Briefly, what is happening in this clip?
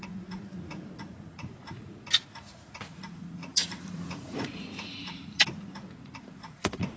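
Irregular sharp clicks and taps from small objects being handled, with faint low voice sounds now and then.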